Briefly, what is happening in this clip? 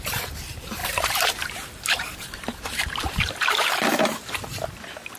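Shallow seawater sloshing and wet sand squelching as long metal tongs dig through the mud, with scattered short scrapes and clicks.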